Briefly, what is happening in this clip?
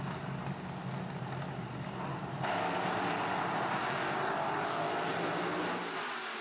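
Two Top Alcohol Dragsters' engines running steadily on the starting line, a low drone.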